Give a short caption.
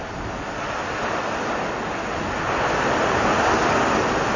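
Sea surf breaking on a sandy, rocky shore.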